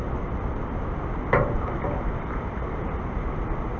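Steady outdoor background noise, with one brief knock about one and a half seconds in.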